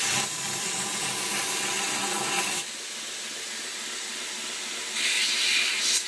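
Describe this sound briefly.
Belt grinder running with a linen micarta knife handle being sanded on its belt.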